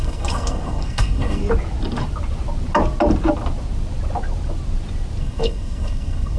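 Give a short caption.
Water lapping and sloshing against a small boat's hull over a steady low rumble.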